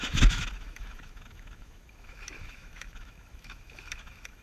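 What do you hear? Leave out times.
A hooked northern pike thrashing and splashing in the shallows at the bank as it is landed.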